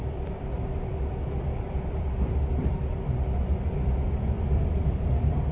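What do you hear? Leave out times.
Cabin sound of a JR Central 373 series electric train pulling away from a station: a low rumble with a steady hum that grows louder as the train gathers speed.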